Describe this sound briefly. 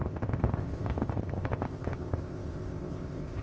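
Speedboat's outboard motor running at steady cruising speed, a low drone, with irregular splashing of water against the moving hull and wind buffeting the microphone.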